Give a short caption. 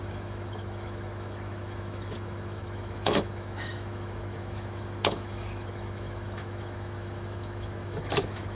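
Steady low hum of the aquarium's running equipment with faint water noise. About five sharp, isolated knocks are heard: cichlids striking the magnetic glass cleaner against the tank glass.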